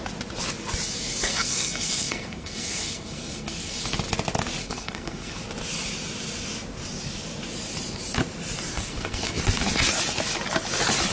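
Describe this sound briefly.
Hands handling a cardboard retail package of foam ear tips close to the microphone: crinkly rustling and scraping of the card.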